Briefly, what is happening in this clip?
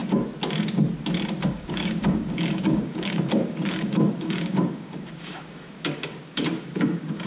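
Hand ratchet clicking in repeated runs as the mounting bolts of a Wilwood brake caliper are run down.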